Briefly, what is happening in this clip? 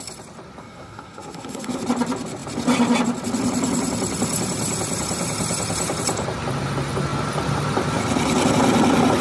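Metal lathe running.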